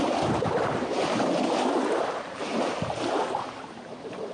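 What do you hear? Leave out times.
Small lake waves lapping on the shore.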